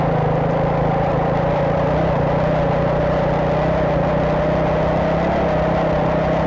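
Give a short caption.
Enduro motorcycle engine on a snowbike track kit, revving unevenly as the bike pulls away.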